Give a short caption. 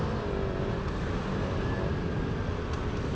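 Big twin-cylinder adventure motorcycle riding off-road, its engine running steadily under a dense rumble of wind and road noise.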